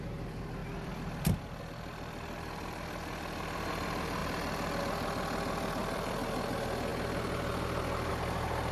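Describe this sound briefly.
Kenworth truck's Cummins ISL inline-six diesel idling steadily.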